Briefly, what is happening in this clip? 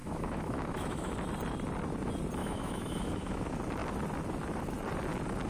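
Wind rushing over the microphone of a moving motorcycle, mixed with its engine and tyre noise, steady throughout.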